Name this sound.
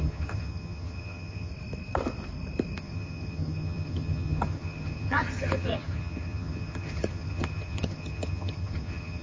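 cricket bat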